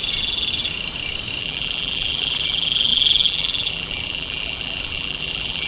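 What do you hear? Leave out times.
Night insects chirping in several overlapping, steadily repeating high trills.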